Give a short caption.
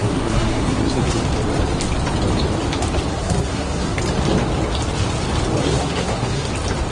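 Steady rain falling, a dense patter of drops.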